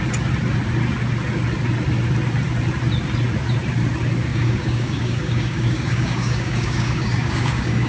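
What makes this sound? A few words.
bird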